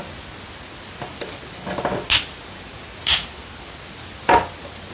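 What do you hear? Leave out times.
Plastic K'Nex rods and connectors being handled and snapped together: about five sharp clicks.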